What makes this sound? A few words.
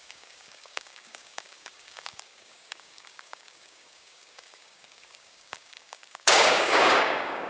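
rifle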